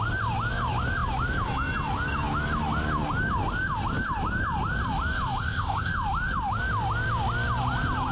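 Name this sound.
police siren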